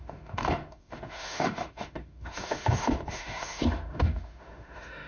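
Hands handling a clear plastic stamp case: rustling and rubbing with a few sharp clicks and taps, the loudest about half a second in.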